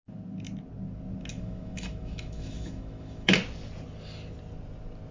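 Small plastic clicks of remote-control key-fob buttons being pressed and the fobs handled, several light clicks with one sharper knock about halfway through, over a steady low hum.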